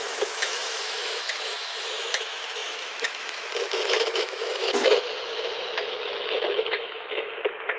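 Outro texture of a future bass track: a crackling noise bed with scattered clicks, one louder crack about five seconds in. The treble is steadily filtered away as it fades out.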